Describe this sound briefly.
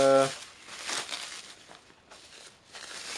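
Plastic wrapping and foil crinkling and rustling as a wrapped item is handled by hand.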